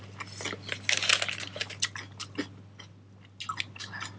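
Close-up chewing of a mouthful of hamburger with crisp shredded lettuce: irregular wet, crunchy bites and mastication, pausing briefly about three seconds in.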